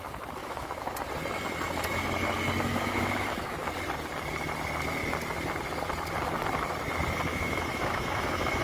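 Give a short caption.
Hero Xpulse 200 4V's single-cylinder engine running while the bike is ridden, its note strengthening and easing in stretches with the throttle.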